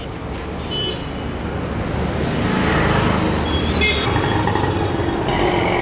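Traffic on a busy city street: the steady noise of motorbikes, auto-rickshaws and cars passing, swelling about halfway through. Short high horn beeps sound about four seconds in, and a longer horn sounds near the end.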